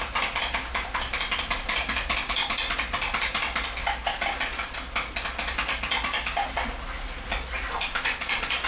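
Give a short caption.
Metal spoon stirring katsu sauce in a bowl, scraping the sides in a rapid steady rhythm.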